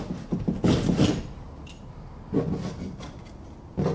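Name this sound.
utility knife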